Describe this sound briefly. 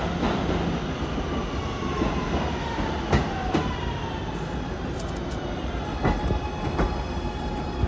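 R211A subway train pulling into the station and slowing to a stop: a steady rumble of wheels on rail, a few sharp clacks, and a whine that falls in pitch as it brakes.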